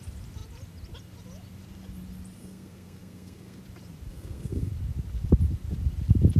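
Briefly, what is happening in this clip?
Wind buffeting a phone's microphone.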